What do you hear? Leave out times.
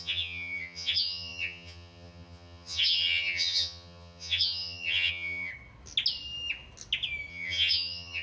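Caged sâu đầu đỏ songbirds singing against each other.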